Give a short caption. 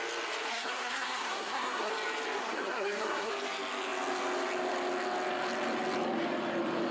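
Race engines of several super trucks running on an oval track. The engine notes overlap and drift slightly up and down in pitch as the trucks circle.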